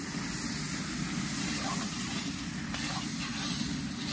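Turmeric and chilli powder frying in hot oil in a large iron karahi over a wood fire: a steady sizzle, with the long ladle scraping the pan a few times as it is stirred.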